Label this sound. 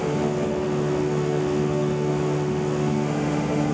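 airplane engine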